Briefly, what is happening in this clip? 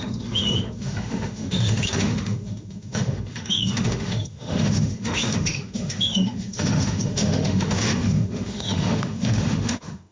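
Harlequin Portuguese canaries at the nest: short, high chirps and cheeps come again and again over close, continuous rustling and knocking from wingbeats and nest material near the microphone.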